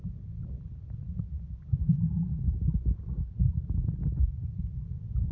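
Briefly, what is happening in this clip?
Muffled low rumble of water moving around a camera held underwater, with irregular soft knocks and a few faint clicks.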